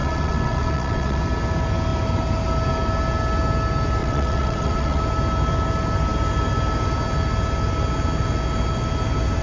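Helicopter cabin noise in steady flight: the engine and rotors make a constant loud low rumble, with several steady whining tones on top.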